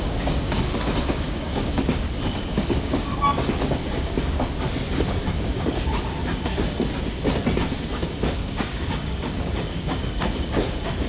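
Passenger carriages of a departing train rolling slowly away, their wheels clicking and knocking irregularly over rail joints, over a steady low rumble.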